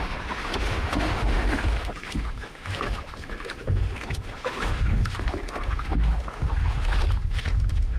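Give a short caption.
Wooden paddle strokes splashing and water sloshing beside a small outrigger canoe, with wind buffeting the microphone.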